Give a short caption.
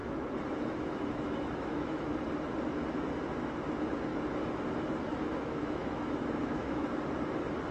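Boat motor running with a steady, even drone, with no separate knocks or splashes standing out.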